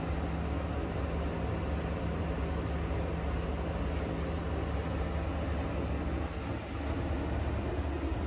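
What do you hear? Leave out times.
Steam train running along the track: a loud, steady rumble.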